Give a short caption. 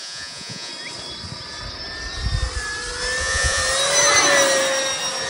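Electric motor and propeller of an E-flite P-47 Razorback RC warbird whining in flight as it makes two passes.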